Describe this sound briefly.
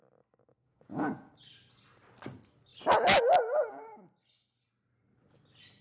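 Soft-coated wheaten terrier barking close to the microphone.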